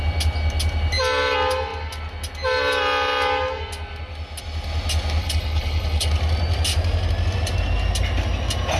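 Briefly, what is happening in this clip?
Two EMD SD40-type diesel locomotives, each a turbocharged 16-cylinder two-stroke, working under load with a deep steady rumble.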